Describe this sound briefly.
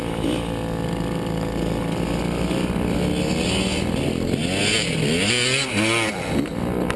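Small dirt bike engine running under a rider, its pitch rising and falling over and over as the throttle is worked, heard close up from a helmet-mounted camera.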